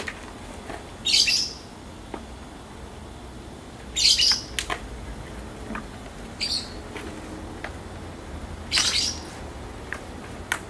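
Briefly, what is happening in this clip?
Wild birds calling.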